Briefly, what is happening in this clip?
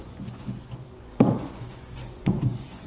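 A wet-stone sharpener's motor hums steadily.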